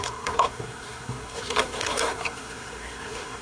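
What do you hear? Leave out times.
Singer 534 electric sewing machine stitching through canvas in a short test run.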